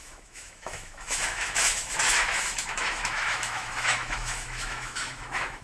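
Thin plastic window-tint film rustling and crinkling as it is handled and lifted, a rough crackly noise that swells about a second in and runs on with irregular peaks.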